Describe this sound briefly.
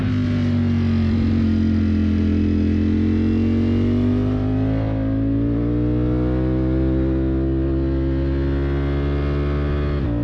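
Motorcycle engine pulling under way. The revs dip.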